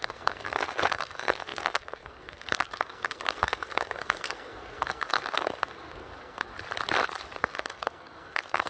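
Heavy hurricane rain pelting the plastic case around the phone, a dense run of crackling taps over a steady rain wash. The rain swells louder every second or two as the gusts drive it.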